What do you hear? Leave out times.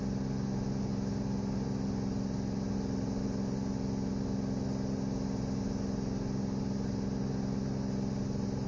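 Cirrus SR22's six-cylinder Continental piston engine and propeller droning steadily inside the cabin, at climb power, with an even, unchanging pitch.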